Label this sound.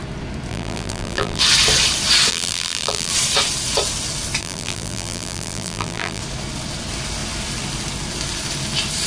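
frying food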